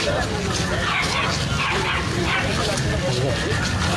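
A dog barking a few short times in the middle, over the steady chatter and footsteps of a crowd walking along a street.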